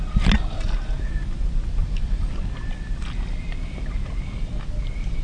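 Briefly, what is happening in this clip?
Small wooden canoe being paddled on calm sea, with no engine.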